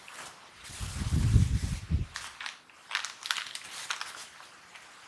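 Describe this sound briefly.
Crinkly plastic snack wrapper of a Nissin Eggnog Cookies packet being handled and turned over, crackling in quick irregular bursts.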